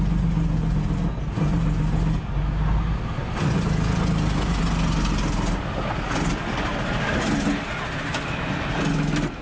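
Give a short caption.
Engine and road rumble heard inside a van on a rough dirt road while a large truck passes close alongside.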